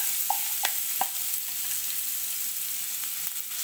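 Chopped onions and garlic sizzling steadily in hot oil in a non-stick wok. A wooden spatula stirs them, with a few short clicks against the pan in the first second and a half.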